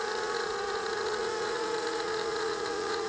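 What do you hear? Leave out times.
Quadcopter's electric motors and propellers whining steadily, picked up by its onboard camera, with several close tones drifting slightly in pitch as the throttle shifts.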